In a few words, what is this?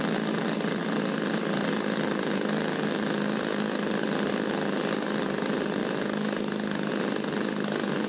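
model aircraft engine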